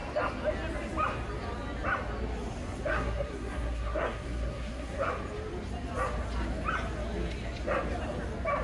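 A dog yipping over and over at a steady pace of about one yip a second, over background chatter.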